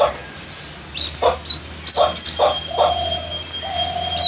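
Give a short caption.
Duckling peeping in quick runs of high peeps, over repeated low clucking from chickens.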